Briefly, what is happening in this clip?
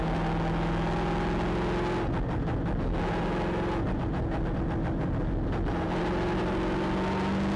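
V8 Supercar's V8 engine heard very loud from inside the cockpit while lapping. Its pitch climbs through each gear and drops at the shifts and when lifting for corners, over and over.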